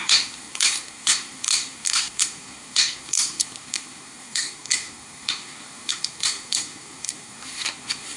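Sharp clicks of small pressure flakes snapping off a stone point under a steel-nail pressure flaker, roughly two a second. The clicks grow fainter and sparser toward the end as the edge and notches are finished.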